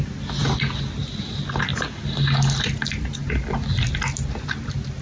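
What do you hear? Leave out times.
Close-miked chewing of stir-fried wok noodles with vegetables: wet, sticky mouth clicks and smacks coming irregularly, over a faint steady low hum.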